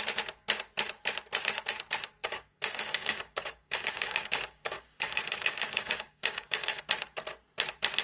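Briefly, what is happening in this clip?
Typewriter keys clacking in quick runs of strikes, one per letter, with short pauses between words and lines.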